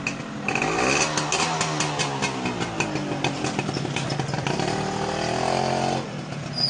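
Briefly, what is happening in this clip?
Yamaha 125ZR (Yaz) two-stroke single-cylinder motorcycle engine idling and being revved again and again, its pitch climbing and falling with each twist of the throttle.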